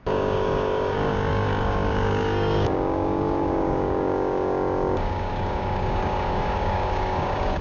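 Adventure Kings portable twin-cylinder air compressor starting and running steadily while it pumps up a 4x4's tyre through a hose on the valve. Its tone jumps abruptly a few times.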